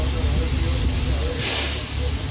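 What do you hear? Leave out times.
Steady low rumble of a diesel engine running.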